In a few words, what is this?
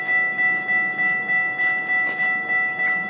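crossing bell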